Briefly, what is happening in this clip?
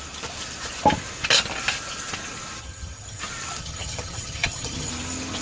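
Cooking sounds: food sizzling in a pan, with scattered clinks and scrapes of utensils.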